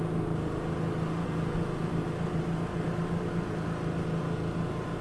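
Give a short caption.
Jet boat's engine running steadily under way, a constant drone.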